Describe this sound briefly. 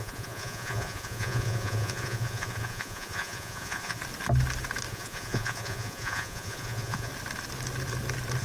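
Underwater ambience through an action camera's housing.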